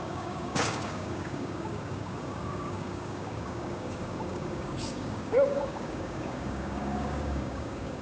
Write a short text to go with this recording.
Another 'hybrid' mix between natural sources and human sounds (acoustic as well as electroacoustic). Unidentified orthoptera, small canal, radio/tv opera, kitchen noises & voices, passing cars, church bells...: it's 10 pm and i'm enjoying the night.